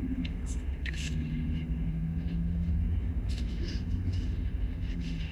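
Soft, faint rustling of a fleece hoodie with a few short clicks as a puppy shifts inside it, over a low steady hum.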